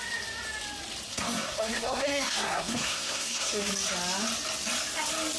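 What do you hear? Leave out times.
Clams, carrots and onion sizzling in a wok over a gas flame.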